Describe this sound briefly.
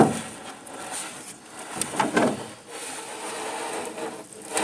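A cast net being hauled back aboard an aluminium boat.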